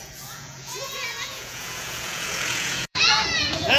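Children's voices and chatter, faint and distant at first; after an abrupt cut about three seconds in, a child's high voice close by and louder.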